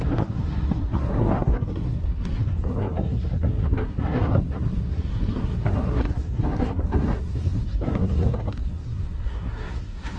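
Heavy wind buffeting the camera's microphone during a fast ski run, with rushes of snow scraping under the skis in repeated surges about once a second as the skier turns.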